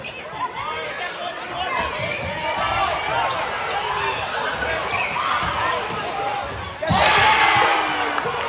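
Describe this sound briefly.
Basketball dribbled on a hardwood gym floor under steady crowd chatter in an echoing gymnasium.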